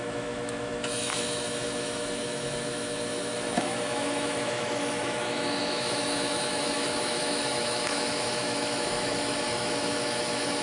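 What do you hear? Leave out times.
TIG welding arc tack-welding a steel angle to a steel table at full pedal, with no filler rod.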